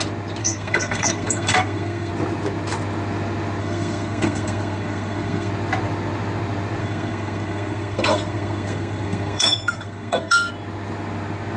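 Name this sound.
sawmill clamp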